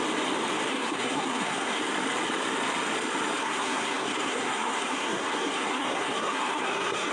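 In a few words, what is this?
stick blender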